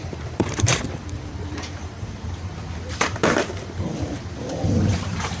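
Handling noise from a plastic laundry basket and clothes: scattered light knocks and clatter, the loudest about three and a half seconds in, with some soft rustling, over a low steady hum.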